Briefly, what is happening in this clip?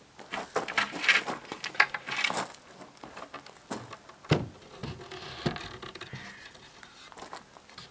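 Melamine-faced chipboard panels being handled and set against each other, with irregular scraping and light knocks.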